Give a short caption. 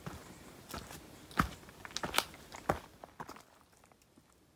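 A hiker's footsteps on a rocky forest trail: irregular soft crunches and knocks.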